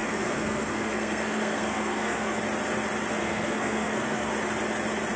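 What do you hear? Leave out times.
Log band saw running steadily while its vertical band blade rips lengthwise through a large log on the carriage: a loud, constant machine noise with a low hum.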